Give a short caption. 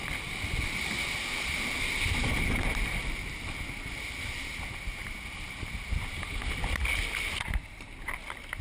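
Water rushing under an inner tube as it slides down a water slide.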